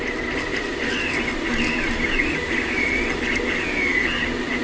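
3D printer's stepper motors whining as the print head moves, the pitch sliding up and down over and over as the velocity-painted G-code speeds the head up and slows it down along the path.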